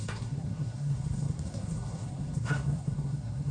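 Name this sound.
sizzling food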